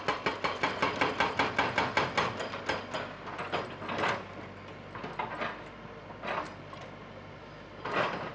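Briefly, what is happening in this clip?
Excavator-mounted hydraulic breaker hammering rock.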